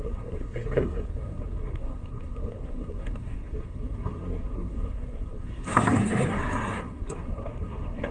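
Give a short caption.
Hands rubbing and mixing grated coconut, glutinous rice flour and sugar in a bowl, a soft grainy rustle.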